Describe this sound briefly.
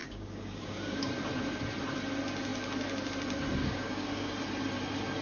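A hot water tap running while a Glow-worm 24ci combination boiler fires in hot water mode: a steady rush with a thin high whistle over the low hum of the boiler's fan and pump.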